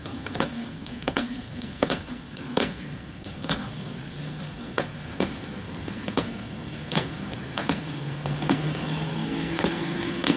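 Punch needle stabbing in and out of fabric stretched taut in a wooden embroidery hoop, making sharp clicks at an uneven pace of one or two a second.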